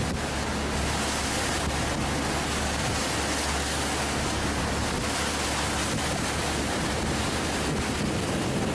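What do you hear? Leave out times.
Wind buffeting the microphone on a moving riverboat, a steady rushing noise, over a constant low drone from the boat.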